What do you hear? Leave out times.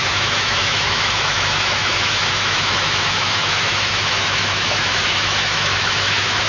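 Steady rushing noise with a low hum underneath, unchanging throughout.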